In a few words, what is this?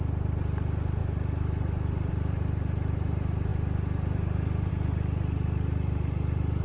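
car engine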